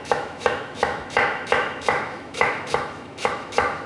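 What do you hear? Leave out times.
Kitchen knife slicing a peeled pear thinly on a wooden cutting board.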